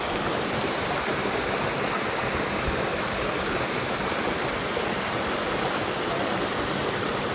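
Narrow mountain stream, running low, flowing steadily over rocks and a small cascade: an even rush of water.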